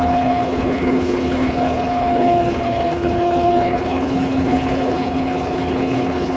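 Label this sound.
telehandler engine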